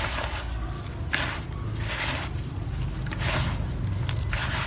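Hands squeezing and kneading a damp bran-and-banana fishing bait mash, with a run of irregular noisy strokes roughly once a second.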